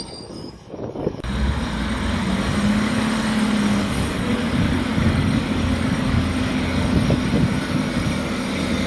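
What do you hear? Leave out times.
Two-car Class 156 diesel multiple unit on the move.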